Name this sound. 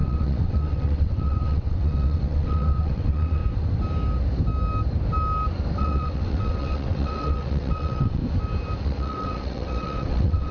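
backup alarm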